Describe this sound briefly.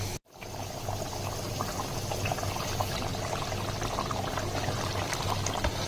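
Beef curry simmering in a pot in the juices released by the meat, a steady bubbling sizzle dotted with many small pops.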